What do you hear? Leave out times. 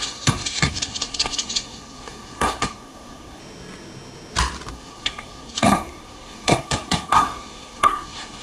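Kitchen handling sounds: a plastic salt shaker and a ceramic mug knocked, clinked and set down on a wooden worktop, with several sharp knocks.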